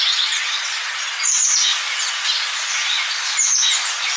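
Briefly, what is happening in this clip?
Birds chirping, with bursts of short, high chirps and trills over a steady background hiss.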